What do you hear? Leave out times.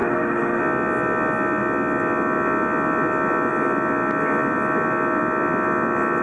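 Airbus A320 engines at climb power, heard from inside the passenger cabin: a steady, loud drone with several held tones over a rushing noise.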